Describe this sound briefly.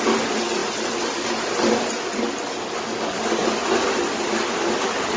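Tractor-PTO-driven maize sheller-thresher running, a steady dense rushing noise with a faint hum underneath.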